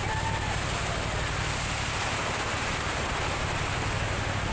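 Steady rushing of wind and surf, with wind rumbling on the microphone; it swells a little in the middle.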